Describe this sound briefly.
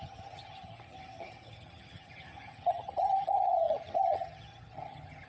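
Spotted dove cooing.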